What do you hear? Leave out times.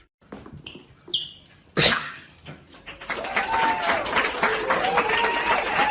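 A dog giving a few drawn-out rising-and-falling cries over a steady hiss, after a couple of short high squeaks and a sharp click.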